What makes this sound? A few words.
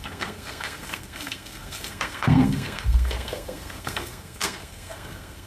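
paper rustling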